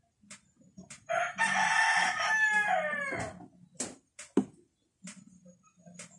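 A rooster crowing once, about two seconds long, its pitch falling at the end. Faint scattered clicks and taps can be heard around it.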